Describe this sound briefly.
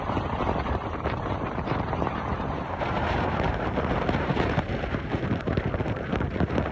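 Strong gusty wind buffeting the microphone: a loud, continuous rumble with rapid gusts.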